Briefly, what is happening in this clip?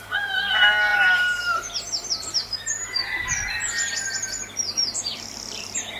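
Farmyard bird sounds.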